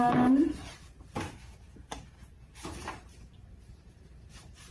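A woman's brief voiced sound at the start, like a short hum, then a few faint rustles and light knocks of a small bottle and packaging being handled in a quiet small room.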